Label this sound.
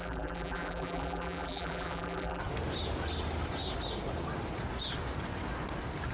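bird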